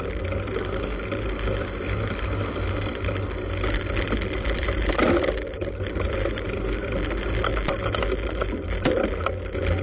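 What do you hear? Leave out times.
Steady rushing wind and road noise on a bicycle-mounted camera riding in motorcycle and car traffic, with a deep rumble underneath.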